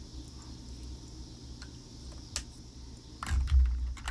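Lipstick tubes being handled: a light click about two and a half seconds in, then louder bumps and clicks near the end, over a steady low hum.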